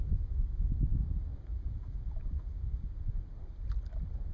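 Wind rumbling unevenly on the microphone on open water, with water lapping against the small boat and a short low bump about a second in.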